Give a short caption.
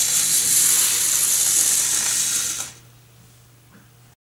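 Homopolar train of a battery and neodymium magnets running through a bare copper wire coil.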